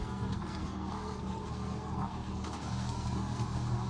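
Portable cement mixer running with a steady hum, its drum tipped to pour wet concrete into a bench-leg hole, with a few faint knocks.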